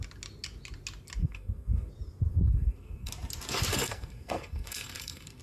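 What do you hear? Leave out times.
An egg being beaten by hand with a utensil in a glass bowl.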